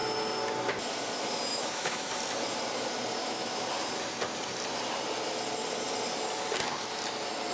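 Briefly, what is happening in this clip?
Surface grinder's wheel grinding the steel top of a magnetic chuck, a steady hiss over the machine's steady hum, as the table traverses the chuck back and forth under the wheel. It is a light truing pass of about half a thousandth to bring the chuck top flat.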